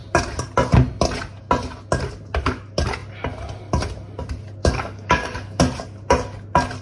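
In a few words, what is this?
utensil on dish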